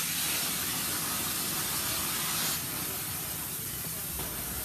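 Loud, steady hiss of a high-pressure spray jet from a detailing wand cleaning a car wheel. It eases slightly about three seconds in, and a low hum joins near the end.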